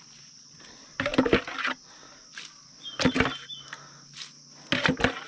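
Insects buzzing steadily and high-pitched, with three brief, louder close-up noises about one, three and four and a half seconds in.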